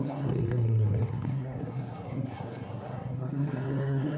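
Honda Click 150 scooter's single-cylinder four-stroke engine running through an MT8 aftermarket exhaust and being revved lightly. The exhaust note swells about a second in, falls back toward idle, then rises again near the end.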